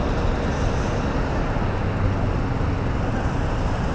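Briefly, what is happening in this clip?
Motorcycle riding through an intersection: steady engine and wind noise with no change in revs.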